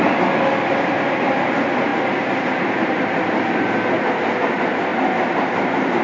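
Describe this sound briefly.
Running noise heard from inside a JR Kyushu 103 series motor car (MoHa 102-1506) in the subway: a steady rumble from the wheels and track with a faint whine from its MT55 traction motors.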